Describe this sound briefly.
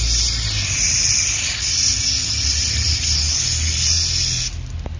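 Water from a hose spraying onto a power cutter's plastic air-filter part while it is rinsed clean.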